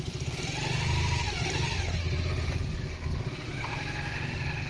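A motor vehicle engine running steadily with a low, even rumble.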